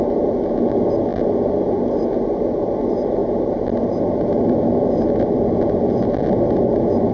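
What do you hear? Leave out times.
Steady road and engine noise of a moving car, heard inside the cabin through the dash cam's microphone: an even rumble that holds level throughout.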